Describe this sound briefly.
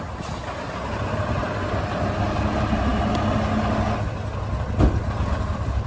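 Heavy diesel earthmoving machinery at work: the engine runs steadily and revs up under load in three long surges, with a few sharp clanks in between.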